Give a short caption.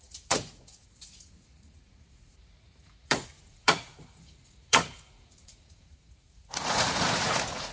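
An axe chopping sharp branch stubs off the wooden roof poles.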